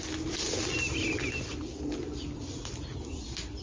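Garden ambience: boots walking through long grass, with a short bird call about a second in and a few faint clicks.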